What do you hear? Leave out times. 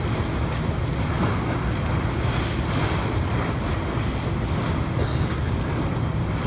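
Sea water rushing and slapping around a moving boat, with wind buffeting the microphone, steady throughout. A low, steady drone runs underneath.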